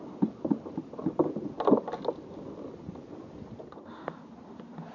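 Knocks and clatters of fishing gear being handled on bamboo decking while packing up: several sharp knocks in the first two seconds or so, then quieter.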